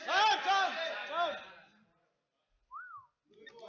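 Spectators whooping, several loud calls in quick succession that each rise and fall in pitch, then a brief lull and a single short whistle about three seconds in, as the round ends.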